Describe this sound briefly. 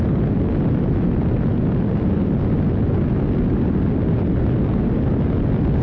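Loud, steady rush of wind buffeting a camera mounted on a Forpost-R drone's wing in flight.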